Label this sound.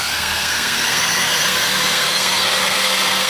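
angle grinder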